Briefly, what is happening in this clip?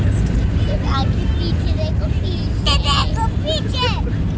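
Car driving, heard from inside the cabin: a loud, steady low road rumble, with a few faint voices over it.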